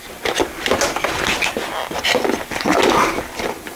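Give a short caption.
Workshop handling noises as a hot Lexan sheet is taken from an oven and clamped into a wooden vacuum-forming frame with locking pliers.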